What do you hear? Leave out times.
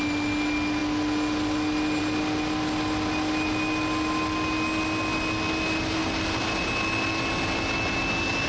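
Nissan GT-R GT3's twin-turbo VR38 V6 heard from inside the race car's cockpit under hard acceleration.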